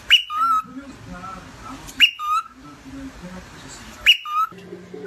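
Cockatiel calling three times, about two seconds apart, each call a sharp whistled note that leaps up and drops back down.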